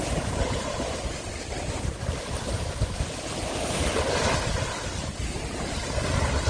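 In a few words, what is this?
ocean waves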